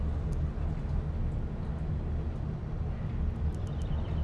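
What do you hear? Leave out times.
Gondola cabin riding the haul rope, a steady low rumble and hum.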